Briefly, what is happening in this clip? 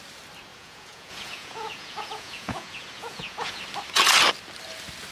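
A hand hoe chopping and scraping into dry, stony earth.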